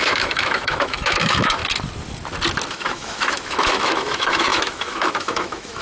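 A blast on a plastic horn cuts off just after the start. Then comes irregular clattering and knocking as wooden folding-kayak frame sections and poles are picked up and stacked on gravel.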